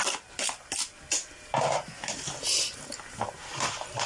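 Chopped boiled egg scraped off a plastic cutting board into a plastic bowl of diced salad, then a hand mixing the salad: scattered light taps and clicks with short soft scrapes.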